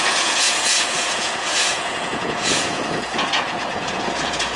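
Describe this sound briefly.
Tandem-axle dump truck tipping a load of pit run gravel.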